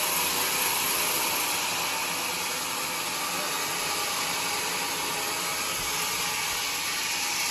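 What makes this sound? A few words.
band saw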